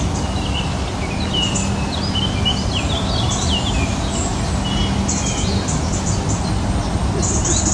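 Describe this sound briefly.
Small birds chirping and singing in many short, high, quick notes over a steady low background rumble.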